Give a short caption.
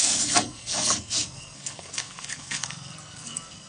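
Bamboo poles knocking and clattering against one another and against a woven bamboo panel as they are handled and stood upright. The knocks come in irregular runs.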